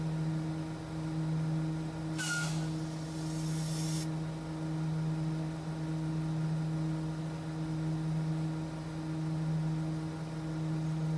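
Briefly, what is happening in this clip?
Sydney Trains double-deck electric train standing with its on-board equipment humming steadily on a few fixed tones.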